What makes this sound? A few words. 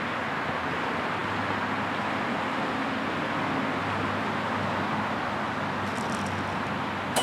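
ambient noise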